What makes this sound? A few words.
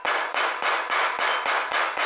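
hammer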